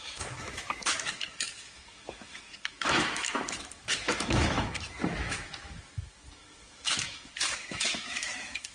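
A BMW M4's door being opened: scattered clicks and rustles, then a single sharp thunk about four and a half seconds in as the latch releases.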